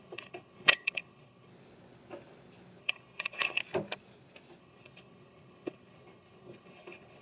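Scattered light clicks and taps, a cluster about a second in and a busier run around three to four seconds in, then a few faint ticks, over a low steady hum.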